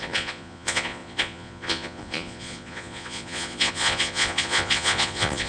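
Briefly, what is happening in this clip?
Hands working the wiring inside an electric melting furnace's control box.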